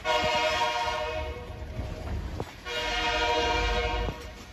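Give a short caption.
Diesel freight locomotive's air horn sounding two long blasts.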